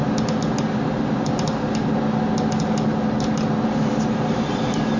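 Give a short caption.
Computer keyboard keys and mouse buttons clicking in small scattered clusters as Blender shortcuts are used, over a steady low hum.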